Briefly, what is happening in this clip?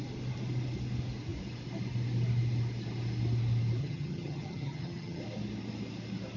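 Boeing 777-300 jet engines heard from inside the cabin while taxiing: a steady low hum over a rumble, with a faint high whine.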